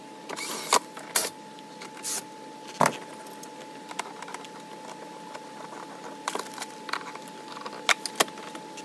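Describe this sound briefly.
Clicks, rattles and rustling of wiring and plastic dash trim being handled inside a truck cab, over a steady high tone.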